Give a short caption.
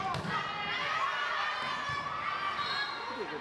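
Volleyball rally in a school gymnasium: players' high-pitched shouts and calls throughout, with several sharp smacks of the ball being struck.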